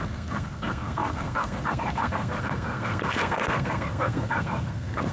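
Dog panting close to the microphone, quick even breaths about three a second, loudest about three seconds in.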